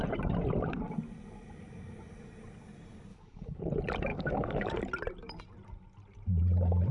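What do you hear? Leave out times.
Scuba diver's exhaled bubbles from the regulator, heard underwater.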